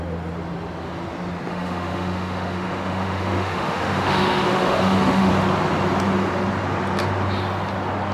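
A vehicle engine hums steadily and low, growing louder in the middle and then easing off.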